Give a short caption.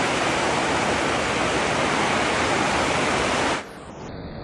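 Heavy rain falling, a loud steady hiss.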